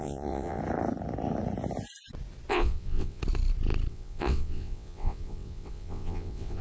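A cat purring steadily and close up, cut off about one and a half seconds in. After a short gap come a few short sharp sounds, the loudest about two and a half seconds in and another about a second and a half later.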